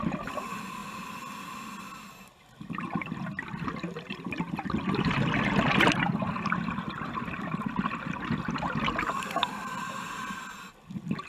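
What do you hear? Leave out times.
Scuba regulator breathing, heard underwater.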